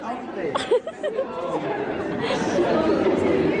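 Indistinct chatter of several people talking in a large indoor hall.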